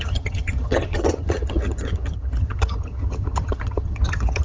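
Close-miked eating sounds: rapid, irregular wet clicks and smacking from chewing shellfish, with the crackle of prawn shells being handled and peeled in oily sauce.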